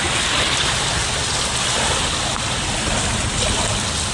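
Steady wash of small waves lapping on a sandy shore, with a low rumble underneath.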